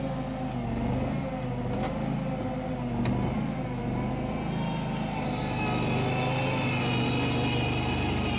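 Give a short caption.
Small engine of a home-made wheel loader running steadily under load while it pushes snow, its pitch wavering slightly as it works.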